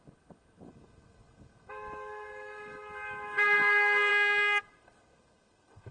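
A car horn sounds for about three seconds, steady at first, then much louder with a second tone joining for its last second before cutting off sharply.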